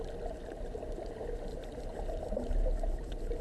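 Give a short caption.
Muffled underwater rumble as picked up by a submerged camera, steady and low, with faint scattered clicks throughout.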